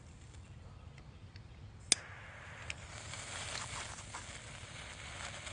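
A sharp click about two seconds in, then a thermite and gunpowder mix burning in a clay flower pot with a soft hiss and small crackles, swelling around the fourth second. The burn is weak and incomplete, with much of the mix left unburned.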